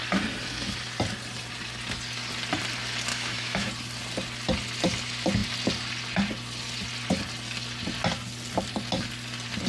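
Vegetables, broccoli and carrots among them, sizzling in hot oil in an electric wok while a utensil stirs them, with irregular clicks and scrapes against the pan over the steady frying hiss.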